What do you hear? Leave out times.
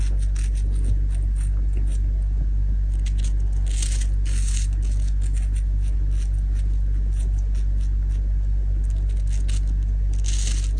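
Rainbow lorikeet nibbling and chewing a slice of raw apple with its beak.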